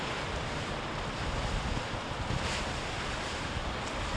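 Wind blowing across the microphone over the wash of water churned by passing boats' wakes.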